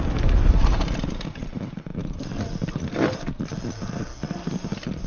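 Electric downhill mountain bike riding over a rough dirt trail: tyre rumble and wind buffeting on the handlebar microphone, with the bike rattling and clattering over bumps.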